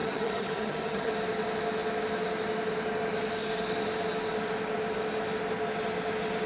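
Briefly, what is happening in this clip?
Metal lathe running at steady speed with a constant whine, while a hand file rasps against the spinning ACME-threaded shaft, deburring the freshly cut threads by taking the wire edges off their tops. The file's rasp swells and fades as it is worked along the threads.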